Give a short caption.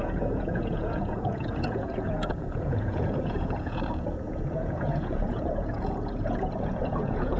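Steady underwater bubbling and gurgling around a commercial diver's helmet, with scattered small clicks.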